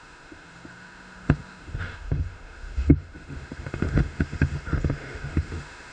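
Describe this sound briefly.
Small 4x4's engine running under load and revving in repeated surges as it ploughs through a deep mud pool, with thick mud and water churning around the wheels.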